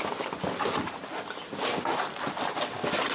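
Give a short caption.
Great Dane puppies and their mother moving about on bedding and a parquet floor.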